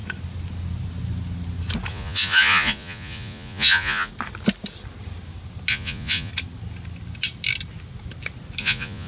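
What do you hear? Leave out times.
Socket ratchet clicking as it is worked back and forth on the nuts of a car alternator's rear cover. The clicks come in short irregular runs.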